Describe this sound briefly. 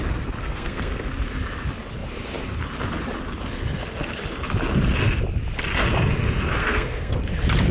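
YT Capra Core 1 MX full-suspension mountain bike descending a dirt singletrack at speed, heard from a handlebar-mounted action camera: steady wind buffeting on the microphone and tyre rumble over dirt, with the rattle of the bike and sharp knocks from bumps now and then.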